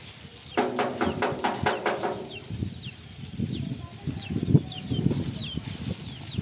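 Small birds chirping in many short, quick falling notes. About half a second in, a farm animal gives one pulsing call lasting about a second and a half, and low knocks and shuffling sounds come and go.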